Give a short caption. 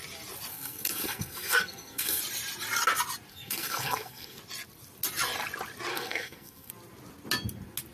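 Flat metal spatula stirring a thin curry in a steel kadai, scraping and clinking against the pan at irregular intervals.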